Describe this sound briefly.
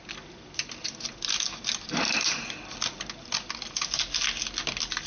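Small sharp clicks and taps of fingers and parts on an opened smartphone as flex-cable connectors are pressed home and tape and film are handled.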